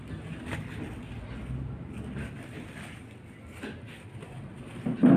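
Plastic bags and packaging rustling and crinkling as they are handled on a table, with a few light knocks. There is one short, loud voiced sound near the end.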